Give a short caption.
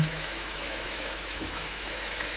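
Gujiya pastries deep-frying in a kadai of oil: a steady, gentle sizzle and bubbling, the oil only moderately hot.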